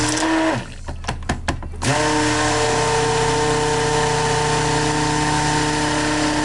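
A 300-watt immersion stick blender running in soap batter of oils and lye. It winds down and stops just under a second in, a few sharp knocks follow, then it starts again about two seconds in and runs steadily, blending the batter toward emulsion.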